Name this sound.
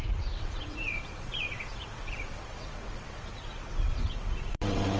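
bird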